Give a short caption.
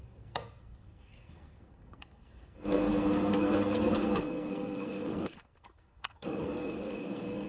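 Bench drill press motor running with a steady hum as a twist bit drills holes through a small grey plastic part.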